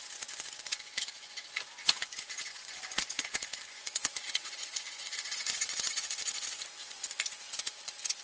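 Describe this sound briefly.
Small hand screwdriver driving screws into the metal rear panel of an HP 8595E spectrum analyzer's housing: a long run of small, irregular metallic clicks and ticks.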